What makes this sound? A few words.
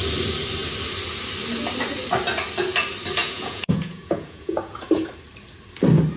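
sizzling food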